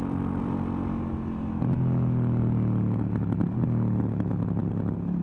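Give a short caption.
KTM 790 Duke's parallel-twin engine through its stock exhaust, ridden on the road.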